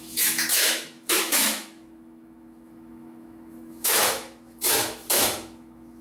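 Adhesive packing tape being pulled off its roll in short, loud rips, two and then three in quick succession.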